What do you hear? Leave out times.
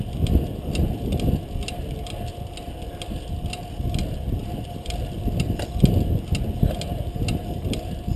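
Fixed-gear bicycle ridden at race speed: a low rumble of road and wind noise on the bike-mounted camera's microphone, with frequent rattling clicks.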